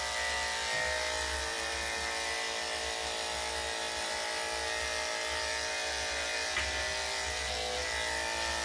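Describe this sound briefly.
Corded electric dog grooming clippers fitted with a #10 blade, running steadily as they shave a dog's coat short, with an even buzzing hum.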